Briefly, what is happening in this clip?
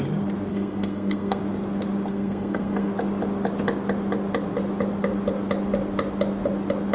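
Tractor hydraulic and transmission fluid glugging down a long funnel into a transmission fill port.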